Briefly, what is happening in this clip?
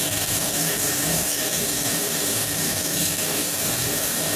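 Belt and disc sander running with a steady motor hum, and a loud hiss of wood being sanded on the belt as a ukulele neck block is pressed against it.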